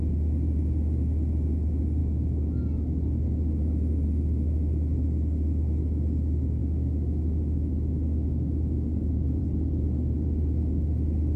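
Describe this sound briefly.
Cabin noise inside a Boeing 737-700 in flight: its CFM56-7B turbofans and the airflow make a steady, even, deep drone, with a faint thin high whine over it.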